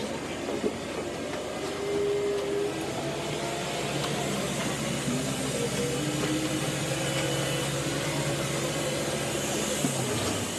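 Steady hum and hiss of a parked airliner's air systems at the boarding door, with faint voices of passengers.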